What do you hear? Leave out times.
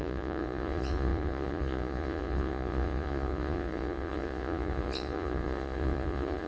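Mountain bike rolling on pavement: its knobby tyres give a steady humming drone, with a few light clicks and rattles from the bike.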